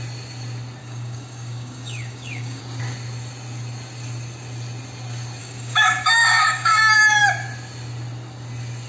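Crossbred gamecock rooster crowing once, about five and a half seconds in: a loud cock-a-doodle-doo of about one and a half seconds in three quick parts, the last note held and then falling away.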